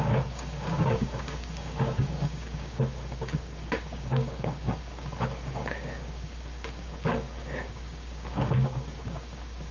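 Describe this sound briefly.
Irregular small clicks and plastic creaks as a threaded fitting is screwed by hand into a drilled hole in a plastic bucket, its threads coated with silicone sealant.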